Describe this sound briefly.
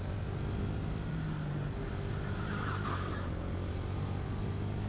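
VT250 kart's engine driven hard around a track, heard from on board: its note rises and drops again and again through the lap, over steady wind and tyre noise.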